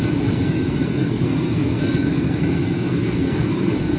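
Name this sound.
airliner cabin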